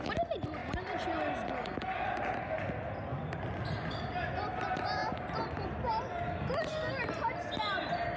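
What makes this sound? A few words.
basketball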